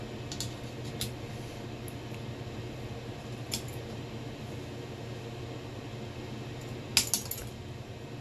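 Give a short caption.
Pliers clicking and clinking against a turbocharger's metal centre section as its core is taken apart: a few light clicks.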